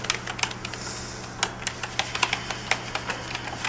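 Typing on a computer keyboard: irregular key clicks over a steady low hum.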